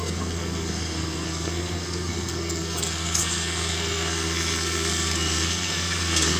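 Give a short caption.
Heavy-equipment diesel engine running steadily at a low, even pitch.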